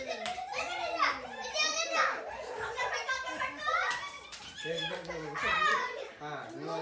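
A group of young children calling out and shouting excitedly over one another while playing a running game, their high-pitched voices rising and falling without a break.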